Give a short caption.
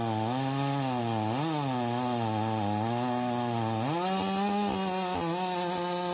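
Holzfforma G466 chainsaw, a two-stroke clone of the Stihl 046/MS 460 with a 28-inch bar and full-chisel chain, running at full throttle as it cuts through an ash log.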